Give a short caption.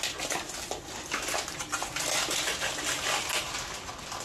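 Pepperidge Farm Gingerman cookie packaging rustling and crinkling as a hand reaches into the bag, in irregular crackles.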